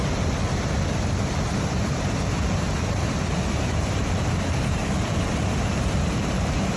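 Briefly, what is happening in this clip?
The steady rush of Niagara Falls, a mass of water pouring over the crest into the gorge, heaviest in the low end.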